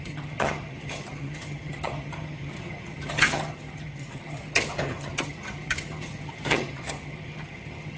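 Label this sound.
hail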